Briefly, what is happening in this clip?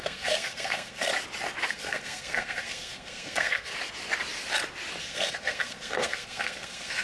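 Cloth rag rubbing the face of a new brake rotor with acetone, an irregular scrubbing and rustling of short strokes, cleaning off the rotor's protective oil coating.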